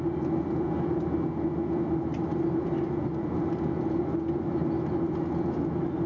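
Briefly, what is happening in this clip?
Steady cabin noise inside a Boeing 737-800 in flight: the drone of its CFM56-7B turbofan engines and the airflow over the fuselage, with a strong low hum running through it.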